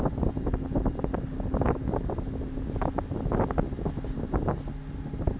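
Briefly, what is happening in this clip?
Wind gusting and buffeting the microphone on the open deck of a Gozo–Malta car ferry, over a steady low hum from the ferry's engines.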